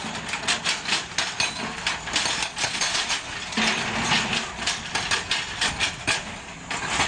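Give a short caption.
Kobelco SK140 excavator's hydraulic rock breaker hammering rock in runs of rapid blows broken by brief pauses, over the excavator's diesel engine running.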